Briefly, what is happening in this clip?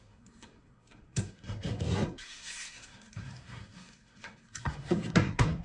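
A small hammer knocking V-joint tongue-and-groove boards into a bulkhead patch: a series of irregular wooden knocks.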